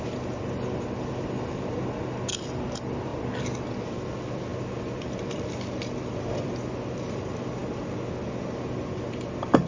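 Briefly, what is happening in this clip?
Cats crunching dry kibble: small, irregular clicks of chewing over a steady mechanical hum.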